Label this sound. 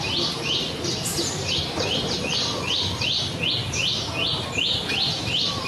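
chirping animal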